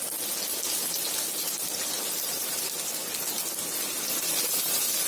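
Vegetable oil sizzling and crackling in a frying pan around freshly laid pirozhki, yeast-dough pies with potato filling. It is a steady, dense patter of small pops.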